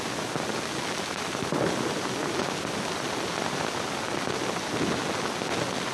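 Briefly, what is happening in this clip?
Pyrotechnic waterfall, two 4.5 m curtains of falling sparks, burning with a steady hiss dotted with sharp, irregular crackles and pops.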